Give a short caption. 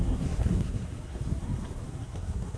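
Motorcycle engine running, heard as a dense low rumble.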